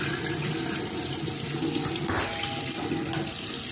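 Bathroom sink tap running steadily while a face is washed and rinsed under it, with one sharp knock a little past halfway.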